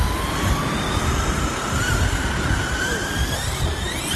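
Electric motor and drivetrain whine of a Team Redcat MT8E BE6S 1/8-scale RC monster truck, its pitch rising steadily as the truck speeds up and climbing sharply near the end. Wind rumbles on the microphone underneath.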